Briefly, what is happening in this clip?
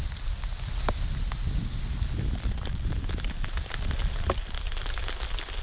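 Heavy rain falling, with many sharp ticks of single drops striking close by, over a steady low rumble.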